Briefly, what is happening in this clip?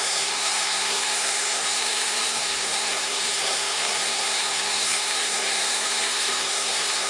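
Electric router running steadily at full speed while cutting a drawer board: a constant high whine over the hiss of the bit in the wood.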